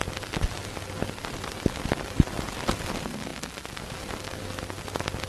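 Steady crackle and hiss with irregular sharp pops, like the surface noise of an old record or worn film soundtrack.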